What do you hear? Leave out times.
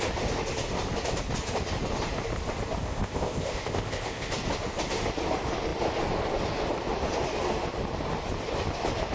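Heard from on board a moving electric suburban train: the steady loud rumble of wheels on the rails with a continual clickety-clack of rail joints and rushing noise.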